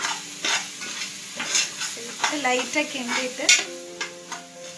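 A slotted metal spatula stirring and scraping ground masala powder around an aluminium pressure cooker, in hot oil and ghee that sizzle as the spices fry. The spatula makes repeated short scraping strokes against the pan's base.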